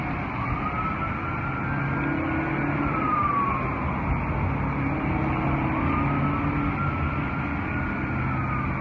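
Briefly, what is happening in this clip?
Emergency vehicle siren on a slow wail.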